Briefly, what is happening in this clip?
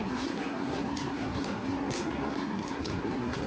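Fingers mixing and squeezing boiled rice with dal and mashed potato on a steel plate: soft wet squishing with many small scattered clicks, over a steady low background noise.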